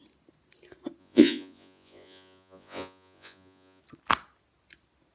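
Eating by hand: a handful of short, separate mouth smacks and clicks, the loudest about one and a half seconds in and another sharp click near the end.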